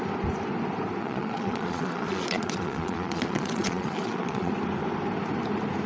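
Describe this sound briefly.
Steady mechanical background hum with a few light clicks and taps as multimeter test leads and wires are handled.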